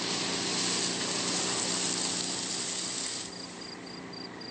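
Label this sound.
car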